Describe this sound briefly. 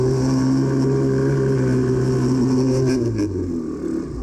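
TaoTao 125 ATV's single-cylinder four-stroke engine revving up and held at steady high revs while the quad circles.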